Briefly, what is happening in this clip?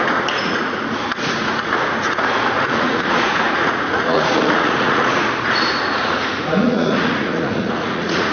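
Table tennis balls ticking off bats and tables again and again, from the rally on the near table and from play at other tables in the hall, with voices talking in the background.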